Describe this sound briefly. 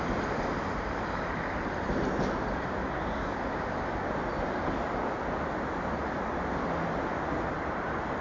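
Irish Rail Plasser & Theurer track maintenance vehicle running slowly along the line, a steady rumble of its diesel engine and wheels.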